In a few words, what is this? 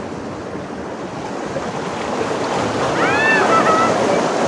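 waves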